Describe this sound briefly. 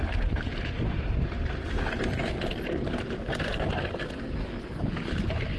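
Mountain bike ridden fast along a dirt forest trail: constant wind rushing on the camera microphone and tyre rumble, broken by frequent sharp rattles and knocks as the bike hits bumps.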